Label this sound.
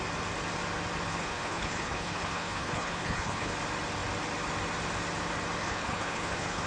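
vehicle engine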